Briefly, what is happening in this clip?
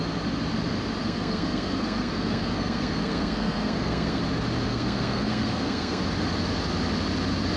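A DB Class 218 diesel locomotive runs as it hauls a double-deck regional train slowly into the platform.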